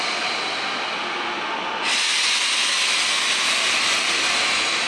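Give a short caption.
A JR 521 series electric train pulling out of the station, its IGBT-VVVF inverter giving a faint rising whine under a steady hiss.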